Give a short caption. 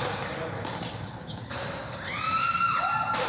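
A hard frontenis ball knocking a few times on the concrete court, with people's voices calling between the knocks.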